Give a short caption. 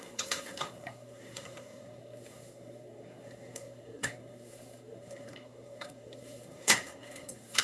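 Bench-bleeding a brake master cylinder: a screwdriver pushing the piston in slow, separate strokes, giving scattered sharp metal clicks and taps, about eight in all.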